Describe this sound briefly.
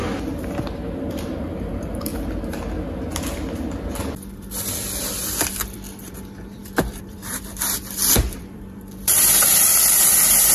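Onions frying in a steel pot on an induction hob.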